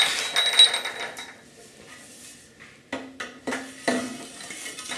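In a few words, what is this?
copper pipe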